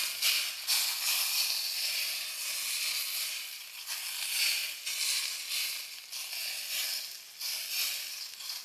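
Smoking-hot peanut and sesame oil poured over raw ginger, green onion, cilantro and soy sauce on steamed chicken, sizzling and crackling. The sizzle surges and eases as the oil is poured, then dies away near the end.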